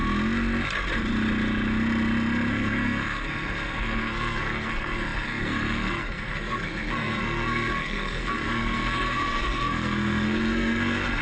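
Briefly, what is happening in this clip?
MZ ETS 250 Trophy Sport's single-cylinder two-stroke engine running as the bike rides along, its revs climbing and dropping several times.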